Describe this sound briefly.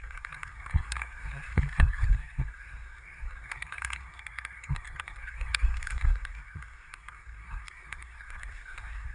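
Mountain bike descending a rough dirt and gravel trail, heard through a helmet-mounted camera: wind buffets the microphone in uneven gusts of low rumble, over frequent clicks and rattles from the bike running over stones.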